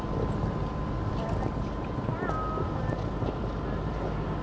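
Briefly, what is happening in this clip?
Steady wind rumble on the microphone over outdoor arena background, with faint distant voices and a constant thin high tone throughout.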